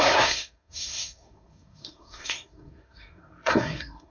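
Scattered handling noises: a short rustle at the start, a brief hiss about a second in, a few faint ticks, and a sharper click near the end.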